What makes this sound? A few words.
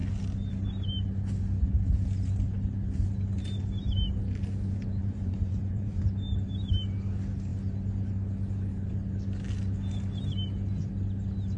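bird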